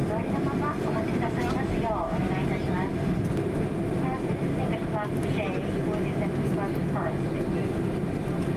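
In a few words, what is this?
cabin announcement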